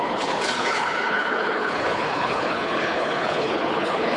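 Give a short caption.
Steady din of many voices chattering, echoing in a large indoor sports hall.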